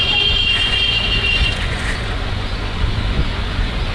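Steady low background rumble, with a high whistling tone lasting about two seconds at the start.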